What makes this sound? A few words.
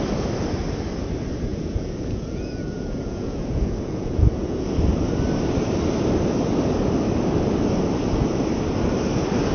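surf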